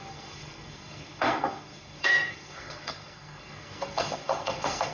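Kitchen bowls knocking against the counter twice, the second with a short ring. Near the end, a spoon clinks quickly and repeatedly against a bowl, about five times a second, as cake batter is scraped out.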